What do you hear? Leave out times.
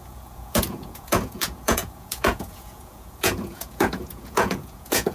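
Hatchet chopping a length of wooden plank into pieces on a wooden floor.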